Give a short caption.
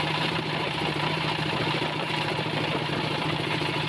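Diesel engine of a homemade ledok dump truck running while the truck is driven.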